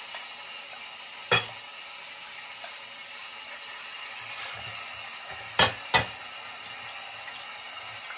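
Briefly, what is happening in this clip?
Syrniki faintly sizzling and crackling as they fry in oil in a pan.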